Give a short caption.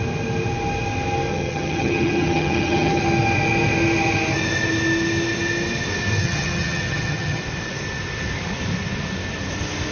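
Stadler FLIRT electric multiple unit pulling away.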